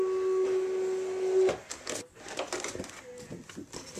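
Cricut cutting machine's motor running with a steady hum that cuts off a little under halfway through, as the cut finishes. A few light clicks and rustles of the paper and cutting mat being handled follow.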